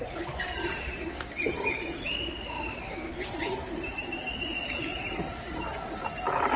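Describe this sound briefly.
Forest morning chorus: many birds chirping and whistling over a steady high insect drone of crickets or cicadas.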